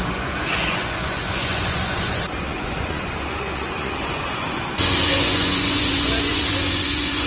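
Steady hissing workshop noise over a low rumble. The hiss drops away abruptly about two and a half seconds in and comes back just as abruptly about five seconds in, joined by a steady humming tone.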